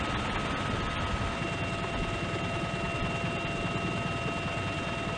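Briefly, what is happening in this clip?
Steady in-flight cabin noise of a UH-1Y Venom helicopter: a dense, loud rumble of rotors, engines and airflow with several steady whining tones held over it.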